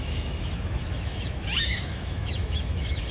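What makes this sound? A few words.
parakeet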